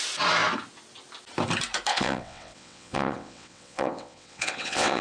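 Hot oil sizzling as it is spooned over minced garlic and scallions on steamed razor clams, dying away within about a second. Then several short knocks of a bowl and a small hatchet being set down on a wooden tabletop.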